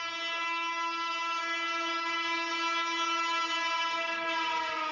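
An approaching Indian Railways express train's electric locomotive sounds one long, continuous horn blast. The pitch drops slightly near the end as the train closes in at speed.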